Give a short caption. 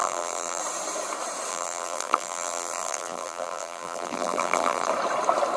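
Underwater ambience picked up through a dive camera's housing.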